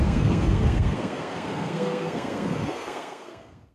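City street ambience: a steady rush of outdoor noise with a low rumble that drops away about a second in, then fading out to silence near the end.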